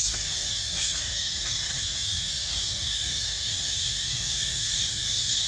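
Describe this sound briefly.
Steady insect chorus, a continuous high buzzing with no let-up, with a few faint short clicks.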